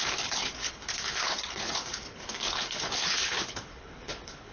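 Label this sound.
foil wrapper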